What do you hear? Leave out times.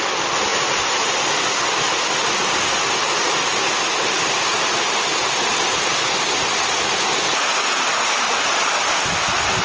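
Waterfall: water falling down a rock face and splashing into the pool below, a steady, unbroken rush.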